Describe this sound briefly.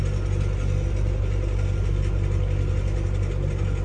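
Boat engine running steadily with an even, low drone.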